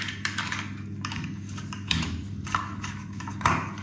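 Irregular small clicks and taps of a screwdriver and fingers on the plastic casing and terminals of an over-sink water heater, about ten in four seconds, over a steady low hum.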